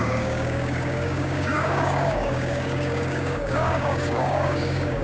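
Engine running steadily, with several short rises and falls in pitch like revving; the low hum breaks off briefly twice.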